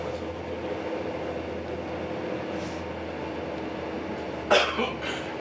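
Passenger train running, heard from inside the carriage: a steady rumble of wheels on track with a constant hum from the drive. About four and a half seconds in, a brief sharp noise cuts in, loud then fading, with a smaller one just after.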